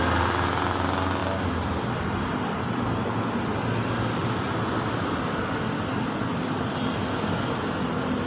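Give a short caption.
Steady road traffic: cars, SUVs and a light truck driving past, with engines running and tyres on the road.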